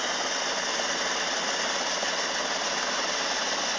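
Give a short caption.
Hitachi excavator's diesel engine running loud and steady while its arm works in deep snow, with a constant low hum under the engine noise.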